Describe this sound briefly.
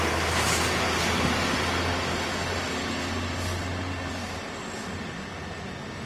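Network Rail multi-purpose vehicle (MPV), a diesel track-maintenance unit, running through the station with a steady low engine drone and rushing wheel-on-rail noise.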